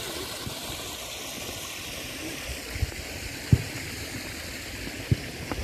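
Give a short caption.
Shallow stream running over stones, a steady rushing of water.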